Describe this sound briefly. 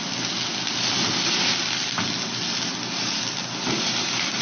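Pieces of mackerel pike (saury) and sliced vegetables sizzling in hot oil in a wok.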